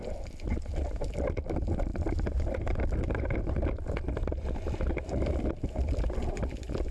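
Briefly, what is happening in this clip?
Water rushing and gurgling around an underwater camera housing as a spearfisher swims.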